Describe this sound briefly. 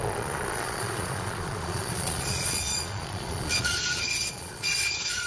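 Siemens ULF low-floor tram rolling through a tight curve: wheels rumbling on the rails.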